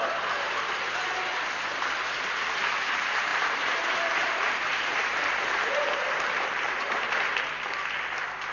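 A studio audience applauding. It starts suddenly, holds steady and dies down near the end.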